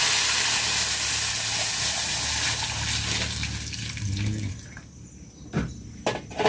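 Water running in a steady rush that tapers off about four seconds in, followed by a few light knocks.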